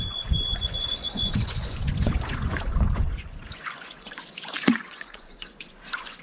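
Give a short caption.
Canoe paddle strokes, with water splashing and trickling off the blade at irregular intervals.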